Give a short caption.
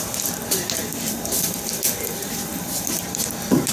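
Wood fire burning in a metal drum, crackling with frequent small irregular pops and a few louder cracks.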